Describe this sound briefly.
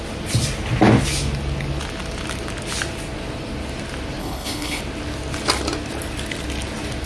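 A few sharp clicks and knocks from hands working over a table.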